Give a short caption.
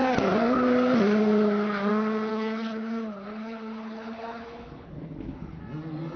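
Rally car engines revving hard as several cars slide through a corner one after another, pitch rising and falling with gear changes and throttle lifts, with tyre squeal from the powerslides. The first to pass is a Ford Escort Mk2 rally car.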